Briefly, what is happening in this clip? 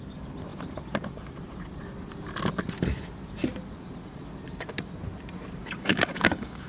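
Camera gear being handled in an open padded camera backpack: scattered clicks, knocks and fabric rustles as a long telephoto lens in a camouflage cover is moved around in the bag.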